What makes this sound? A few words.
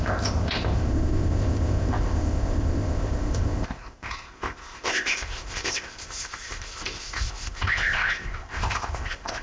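sink scrubbing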